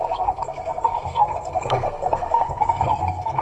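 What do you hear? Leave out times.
Electric-powered Allis-Chalmers Model G tractor with a basket weeder working the rows: a steady mechanical hum with scattered clicks and rattles.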